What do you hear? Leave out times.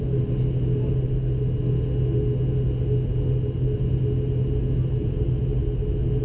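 ATR 72-500's Pratt & Whitney PW127 turboprop engines and six-blade propellers running during taxi, heard inside the cabin: a loud, steady propeller drone with a thin high whine above it.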